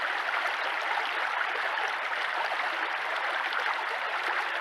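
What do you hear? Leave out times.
Shallow woodland stream flowing over a stony bed: a steady rushing of water picked up by a trail camera's microphone.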